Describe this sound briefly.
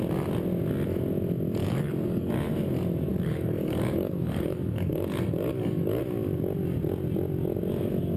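Honda 300 quad's engine running at the starting gate, the revs wavering up and down as the rider holds and blips the throttle.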